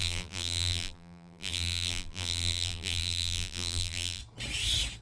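Axial SCX24 mini crawler's stock brushed motor and gear drivetrain, fitted with underdrive axle gears, whining in about six short throttle bursts as the truck drives back and forth. Each burst rises and falls in pitch.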